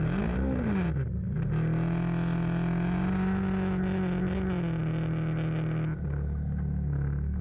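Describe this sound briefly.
ATV engine running under changing throttle, its pitch rising and falling again and again as it revs up and eases off.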